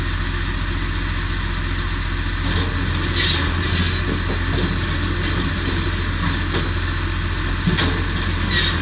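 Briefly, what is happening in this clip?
Posch Smartcut 700 firewood saw running with a steady hum.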